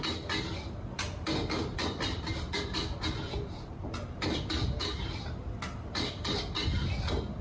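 Metal wok ladle striking and scraping a wok during stir-frying, in quick runs of clangs, several a second, with short pauses between runs.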